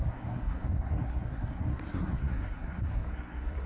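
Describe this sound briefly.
Insects chirping in a steady high, evenly pulsing trill, over a low rumble of wind on the microphone.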